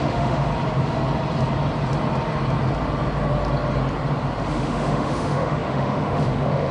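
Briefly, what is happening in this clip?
Car engine and tyre noise heard from inside the car as it creeps down a tight curving parking-garage ramp: a steady low hum.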